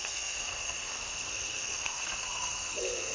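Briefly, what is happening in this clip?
A wild-habitat soundscape recording of a steady insect chorus, several insects trilling at different pitches.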